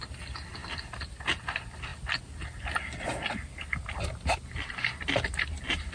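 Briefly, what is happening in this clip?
A person chewing and biting food close to the microphone: soft wet mouth clicks.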